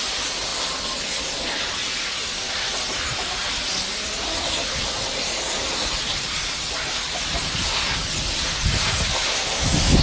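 Garden hose spray nozzle hissing steadily as water sprays onto a tub of seed-starting soil mix. About ten seconds in the hiss stops and a low rumble takes over.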